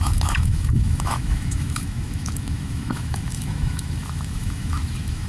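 Hands stuffing chopped herbs into a raw, wet fish on a leaf: small squelches and irregular clicks over a low rumble.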